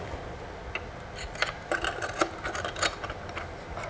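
Glass diffusion dome being fitted back onto an Einstein studio strobe's faceplate, where four pliable metal tabs hold it: a string of small clicks and light scrapes of glass against metal, starting about a second in.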